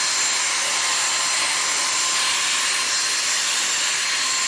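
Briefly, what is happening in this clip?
Vacuum cleaner running steadily with a high whine as its nozzle sucks dust out of an open laptop.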